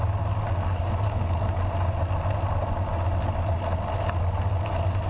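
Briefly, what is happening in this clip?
Steady noise of a mountain bike being ridden along a dirt track: wind and tyre noise on the camera's microphone.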